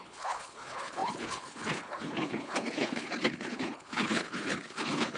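Young shepherd dog barking in quick, repeated barks as it is worked against a decoy's padded bite sleeve in a test of its prey and bite drive.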